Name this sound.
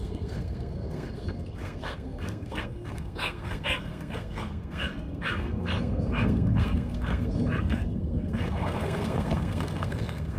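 dog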